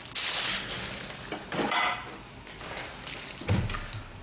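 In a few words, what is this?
plastic bag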